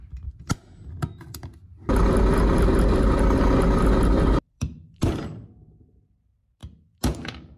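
Drill press running for about two and a half seconds as a small bit drills out the rivet holding the crank handle on a vintage Stanley egg beater drill, cutting off suddenly. Sharp metallic clicks and knocks from handling the drill's parts come before and after, the loudest about halfway through.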